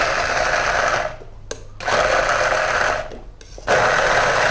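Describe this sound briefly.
Stick (immersion) hand blender running in a plastic beaker, puréeing boiled lemon pieces with their peel.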